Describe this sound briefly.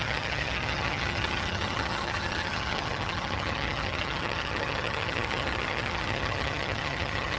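2005 Peterbilt 379 semi truck's diesel engine idling steadily.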